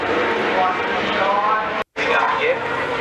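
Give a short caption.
600cc racing motorcycle engines revving as the bikes lean through a corner, several rising pitches overlapping.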